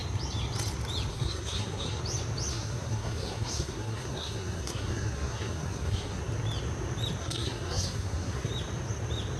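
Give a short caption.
Many short, high bird chirps scattered irregularly, over a steady low rumble and a thin, steady high-pitched whine.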